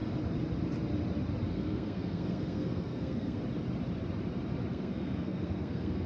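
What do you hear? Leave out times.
Automatic tunnel car wash heard from inside the car: water spray and washing equipment beating on the body and glass in a dense, steady rush.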